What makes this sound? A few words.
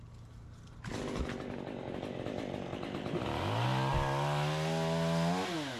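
chainsaw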